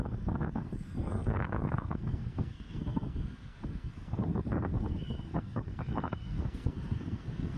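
Wind buffeting a phone's microphone in loud, uneven gusts of rumble.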